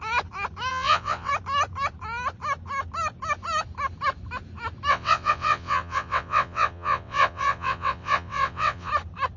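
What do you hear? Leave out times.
Cockatiel vocalising.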